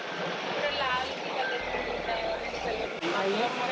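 Indistinct background voices and chatter in a busy shop, over a steady bed of noise, with no clear speaker in front.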